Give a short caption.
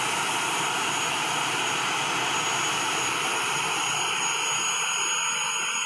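ATR 72 turboprop airliner's Pratt & Whitney PW127 engines running steadily on the ground with propellers turning: a steady high whine over a broad rushing noise.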